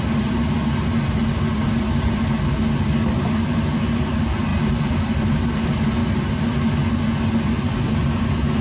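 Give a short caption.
Steady low hum and rumble of kitchen cooking equipment running.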